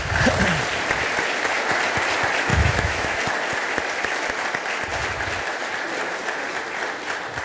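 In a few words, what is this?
applause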